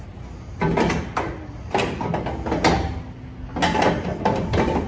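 Irregular metallic clanks and scrapes in three clusters, from steel long-tube headers and tools being worked against the engine and chassis while the headers are forced into place.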